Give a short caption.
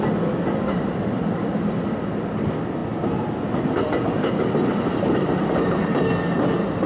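Bi-level passenger coaches of an NJ Transit train rolling past, wheels clacking over rail joints.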